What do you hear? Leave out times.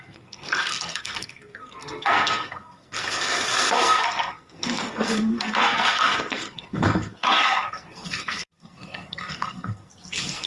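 Coconut milk sloshing in a large aluminium wok as it is stirred with a metal ladle, in irregular strokes with scrapes and light knocks of the ladle on the pan.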